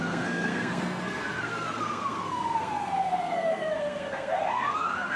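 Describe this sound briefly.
Fire engine and rescue ambulance sirens on an emergency run.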